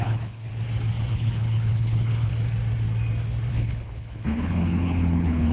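Bugatti Veyron's quad-turbo W16 engine idling with a steady low hum. About four seconds in, the sound changes abruptly to a Ferrari SF90's engine idling with a different, lower-pitched note.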